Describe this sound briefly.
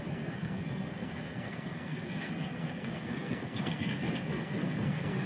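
Freight train of bulk powder tank wagons rolling steadily past: a continuous rumble and clatter of steel wheels on the rails.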